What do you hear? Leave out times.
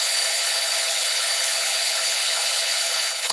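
Kärcher K2 Compact pressure washer running, its electric motor and pump giving a steady whine with the hiss of the spray jet, drawing its water by suction from a bucket rather than a tap.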